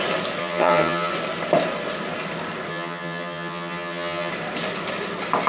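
Risotto sizzling and simmering in a pot as it is stirred with a spoon, the spoon knocking against the pot a few times.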